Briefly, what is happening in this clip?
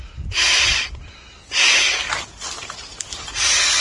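A man blowing up an OEX Traveller IMX inflatable air mat by mouth, without a pump.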